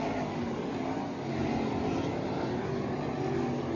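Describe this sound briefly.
Several winged 360 sprint cars running together on a dirt oval, their V8 engines loud at once. The pitch keeps rising and falling as the cars pass and work through the turns.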